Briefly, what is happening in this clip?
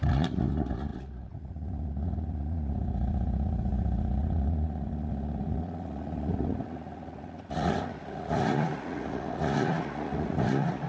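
BMW M2 Competition's twin-turbo inline-six through an aftermarket cat-back exhaust.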